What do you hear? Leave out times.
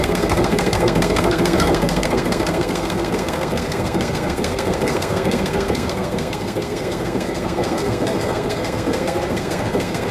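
Historic multi-cylinder diesel engine running steadily, with an even, rapid knocking rhythm from its combustion and open valve gear.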